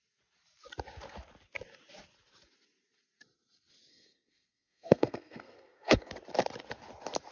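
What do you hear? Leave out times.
A small Tomica cardboard toy-car box being opened by hand.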